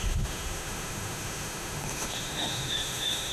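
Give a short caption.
Rice-paddy ambience: a bird repeats short falling chirps over a steady high insect hum.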